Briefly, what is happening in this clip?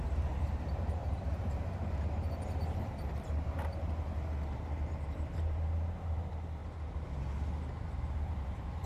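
Heavy diesel earthmoving machinery running steadily with a deep rumble, with a few sharp knocks along the way.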